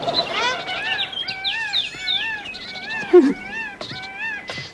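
Birds calling: a busy run of repeated arching chirps, each rising then falling in pitch, with a louder, lower sliding cry a little past three seconds in.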